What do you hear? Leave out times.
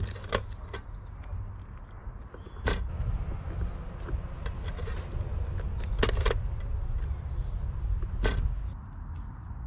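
Garden ambience.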